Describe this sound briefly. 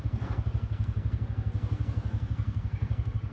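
Diesel engine of a Tigercat knuckleboom log loader running steadily under load while it handles pine logs.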